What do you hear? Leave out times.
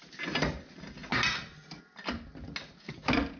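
Irregular knocks, clunks and scrapes of metal as the split tractor's engine is jacked up and positioned on its stand.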